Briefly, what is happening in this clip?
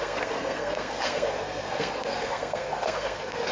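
Water and mud sloshing and splashing in irregular small bursts as baby African elephants wallow in the shallows.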